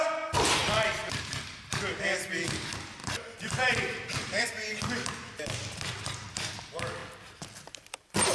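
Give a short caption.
A basketball bounced again and again on a hardwood gym floor during a dribbling drill, with a voice shouting over the bounces.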